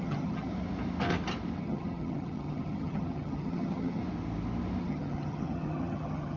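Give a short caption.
A JCB 3DX backhoe loader's diesel engine runs steadily while the backhoe arm digs and dumps soil.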